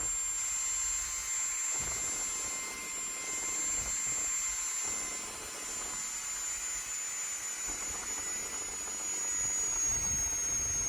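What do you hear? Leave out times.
Handheld electric air duster (turbine blower) blowing dust out of a document scanner's paper path and sensor area: a short blast.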